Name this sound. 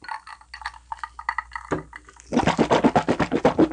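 chewing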